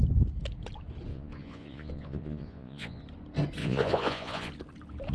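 A hooked fish thrashing and splashing at the water's surface beside a boat, with a louder burst of splashing about three and a half seconds in. A low rumble sits under the first half-second.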